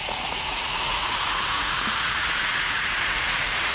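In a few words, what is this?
fizzy drink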